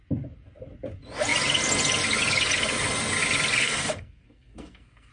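Black+Decker cordless drill running for about three seconds, its bit wiggled around in a hole through hard plaster and soft drywall to enlarge it slightly, then stopping abruptly. A few light knocks come just before it starts.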